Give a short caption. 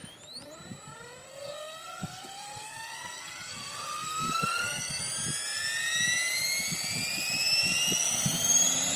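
Align T-Rex 600 radio-controlled helicopter spooling up from rest.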